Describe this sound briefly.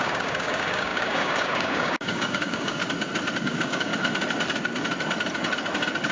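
5-inch gauge live steam locomotive, a 0-6-2 Metre Maid version of the Sweet Pea, running along the track, heard from on board: fast, steady chuffing from the exhaust mixed with running noise from the wheels on the rails.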